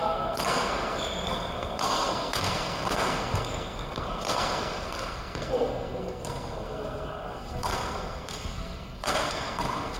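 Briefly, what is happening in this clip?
Badminton rackets striking a shuttlecock in doubles rallies.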